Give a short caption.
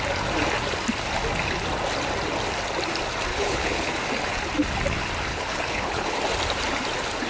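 Stream water flowing steadily, an even rushing noise.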